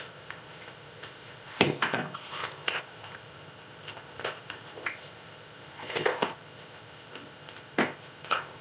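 Small metal alcohol burners being handled on a tabletop: their plastic caps pulled off and the tins moved and set down, giving scattered light clicks and knocks.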